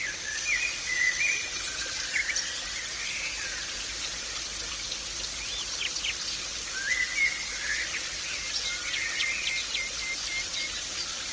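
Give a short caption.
Steady rushing and splashing of water in a garden pond.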